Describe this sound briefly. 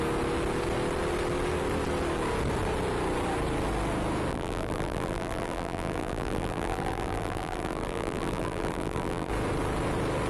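Several 6.5 hp kart engines running at speed together, their pitches rising and falling as the karts accelerate and lift off.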